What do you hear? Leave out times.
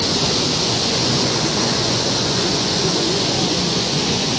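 Waterfall rushing steadily: an even, constant hiss of falling water.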